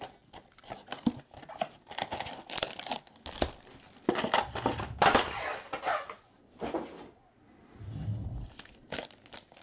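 Trading card pack wrappers being torn open and crinkled, with short clicks and rustles of cards being handled in between; the longest stretch of tearing and crinkling comes about halfway through.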